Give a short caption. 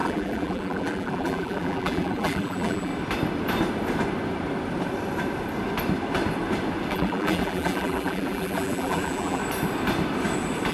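Passenger coaches of a departing train rolling past close by, their wheels clicking rapidly and steadily over the rail joints.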